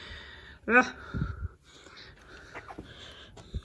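A short grunt, then faint rustling and a few soft thumps as a silk-and-wool scarf is handled and searched through for its label.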